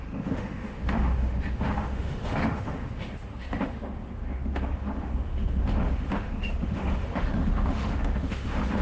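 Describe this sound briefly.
Open safari truck driving over a rough dirt track: a steady low rumble of engine and road, with frequent irregular rattles and clunks as the vehicle jolts over bumps.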